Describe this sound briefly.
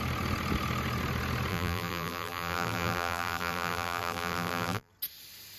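Diesel pickup truck engine idling steadily.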